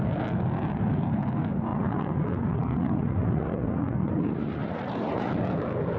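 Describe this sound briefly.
Jet noise from an F-35A Lightning II's single Pratt & Whitney F135 afterburning turbofan as the fighter manoeuvres overhead: a loud, steady rush with sweeping, phasing tones that rise and fall.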